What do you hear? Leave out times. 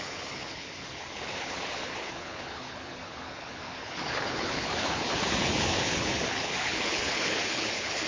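Steady rushing of small sea waves washing at the foot of a sea wall.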